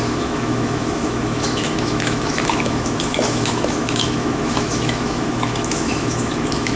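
Siberian husky's wet mouth sounds as he sniffs and licks at a lime slice held to his nose: scattered small, drip-like tongue and lip clicks. Underneath is a steady low hum that pulses at an even pace.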